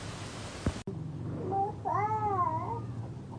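A toddler's high, drawn-out, meow-like vocal sound that rises and falls in pitch for about a second and a half in the middle. A short click comes about half a second in, where the background hiss suddenly drops away.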